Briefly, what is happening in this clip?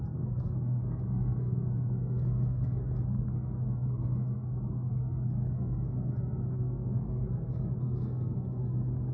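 Steady road noise and engine drone heard inside a moving Ford car's cabin.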